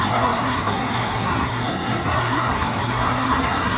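Steady even hiss with a low electrical hum underneath, unchanging.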